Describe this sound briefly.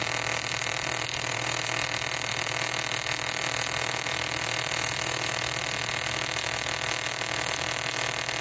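AC TIG welding arc on an aluminium tank, a steady buzz.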